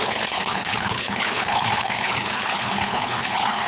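A Beyblade (Winning Valkyrie) fired from a ripcord launcher into a large sheet-metal arena: a sharp snap right at the start, then the steady scraping whir of two tops spinning on the metal, with a few light clicks as they touch, slowly easing off.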